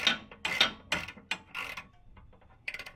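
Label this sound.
ratchet wrench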